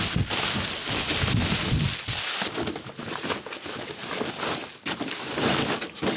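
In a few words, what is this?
bubble wrap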